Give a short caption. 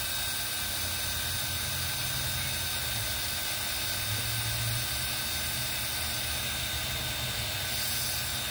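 Electric drill running steadily with a constant motor whine, boring a hanging hole through a wooden board.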